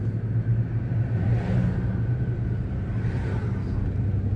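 A motor vehicle engine running steadily, a low even drone with no revving.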